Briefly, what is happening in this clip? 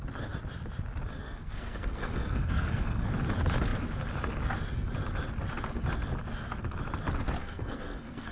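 Wind buffeting the microphone and tyres rolling over dirt and loose stones as a Transition Sentinel V2 mountain bike descends a trail.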